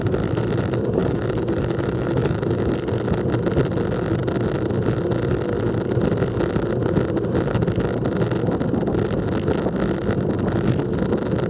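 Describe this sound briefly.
Steady wind and road noise on a bicycle-mounted action camera riding along with a group of road cyclists, with scattered faint clicks.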